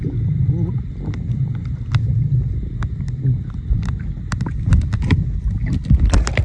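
Underwater sound through a submerged camera: a low, muffled rumble of moving water with scattered clicks and crackles, thickening into a dense crackle near the end as a snorkeler swims close by.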